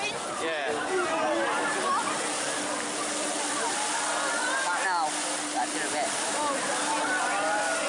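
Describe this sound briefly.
Many riders screaming and shouting together as a Huss Top Spin ride swings and flips its gondola, over the steady rush of the ride's water jets.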